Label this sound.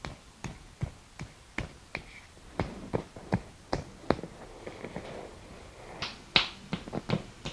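clicks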